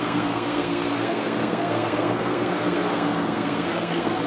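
A pack of racing dirt karts with single-cylinder four-stroke Briggs & Stratton Animal engines running at speed together. Their combined engine noise is a steady drone, with some engines' pitch rising and falling as they pass.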